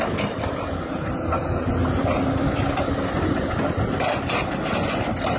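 Doosan tracked excavator working rocky ground: its diesel engine runs steadily under load, with irregular clanks and knocks of steel on rock as the arm's attachment digs. A sharper clank comes a little past four seconds in.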